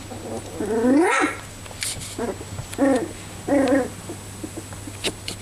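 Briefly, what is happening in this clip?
Young Goldendoodle puppies vocalising.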